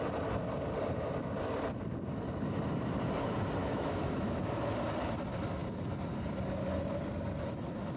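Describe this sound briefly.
Tatra 813 trial truck's air-cooled V12 diesel running steadily as the truck crawls over rough sandy ground.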